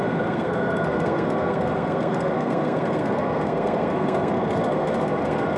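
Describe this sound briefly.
Inside a 2011 New Flyer D60LFR articulated bus moving at freeway speed: its Cummins ISL 8.9-litre diesel engine and Allison B500R six-speed automatic drivetrain run steadily under road and tyre noise. Several steady whining tones drift slowly in pitch.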